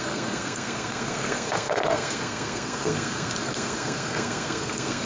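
Chicken wings deep-frying in hot oil, a steady sizzle with small crackles and pops. About one and a half seconds in, a utensil scrapes and clatters briefly and loudly against the pan.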